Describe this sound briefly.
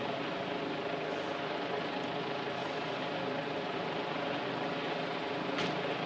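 Mercedes-Benz fire engine's diesel engine running close by as the truck rolls slowly forward, a steady, even engine sound.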